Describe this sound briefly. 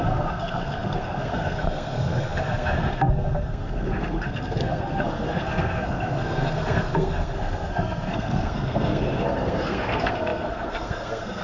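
Water sloshing and gurgling in a continuous, uneven rush.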